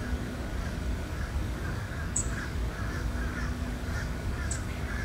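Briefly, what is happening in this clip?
Birds calling in a tree.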